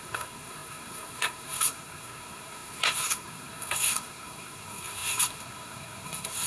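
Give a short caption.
Kitchen knife slicing a carrot into thin strips on a wooden cutting board.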